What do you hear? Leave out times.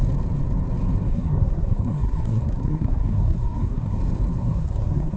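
A car's engine and tyre rumble heard from inside the cabin as it pulls away from traffic lights and accelerates.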